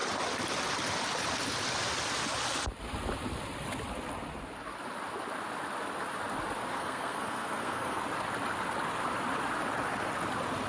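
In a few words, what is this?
waterfall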